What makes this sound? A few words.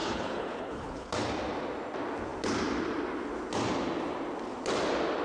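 focus mitt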